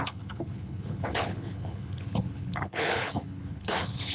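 Several short scraping and rustling sounds as a cut lime is worked over whole tilapia in a glass baking dish to clean the fish. The longest and loudest of them comes near the end.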